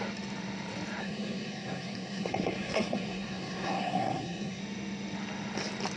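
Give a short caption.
Handling noise from a radio circuit board and its metal chassis: a handful of faint, sharp clicks and taps.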